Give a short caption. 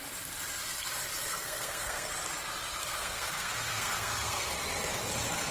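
Z scale AZL E7A model diesel locomotive running on the track.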